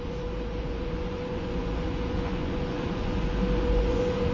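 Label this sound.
subway train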